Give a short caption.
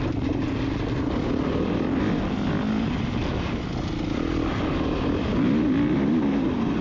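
Beta 390 Racing enduro motorcycle's single-cylinder four-stroke engine under way, its revs rising and falling over and over as the throttle is worked.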